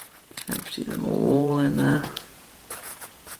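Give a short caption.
Paper towel and a small plastic seed packet being handled, with crinkling and rustling and many small clicks as giant sequoia seeds are shaken out onto the towel. Several short voice-like sounds break in.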